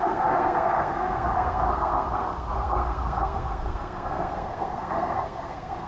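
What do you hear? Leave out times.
Steady rushing air noise on the microphone of a weather-balloon payload camera in flight.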